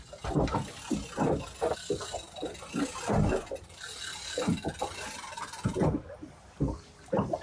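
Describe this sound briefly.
Fishing reel being cranked to bring in a fish, its mechanism giving a run of irregular ratcheting clicks and knocks. Two stretches of hiss come in.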